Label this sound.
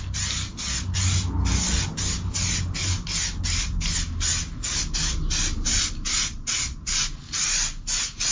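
spray can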